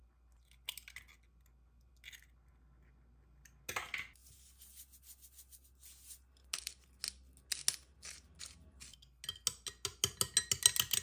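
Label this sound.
knife chopping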